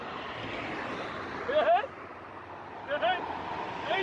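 A car passing on the street, a steady rush of engine and tyre noise that drops away about halfway through, with short exclamations from a man over it.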